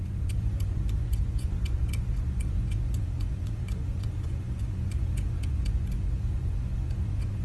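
Metal scraper blade scratching the coating off a trace on an iPhone 7 logic board in quick short strokes, heard as light ticks about four a second, to bare the copper for a jumper wire. A steady low hum runs underneath.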